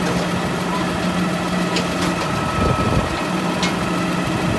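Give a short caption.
A CNG garbage truck's engine idling steadily, with a few scattered sharp clicks and knocks.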